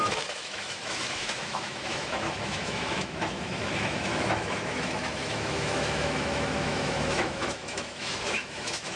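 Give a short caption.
Diesel engines of a Kobelco tracked excavator and a skid-steer loader running steadily during the demolition of a brick building, with frequent clatter and crashes of falling brick and debris.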